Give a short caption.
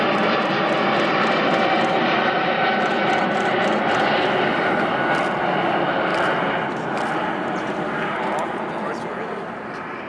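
Rolls-Royce Trent XWB jet engines of an Airbus A350 at takeoff thrust as the airliner lifts off and climbs away.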